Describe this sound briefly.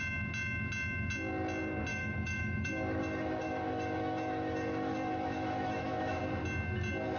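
Union Pacific ES44DC locomotive's multi-chime horn sounding a series of long and short blasts for the grade crossing.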